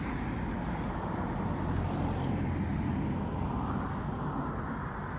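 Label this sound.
background noise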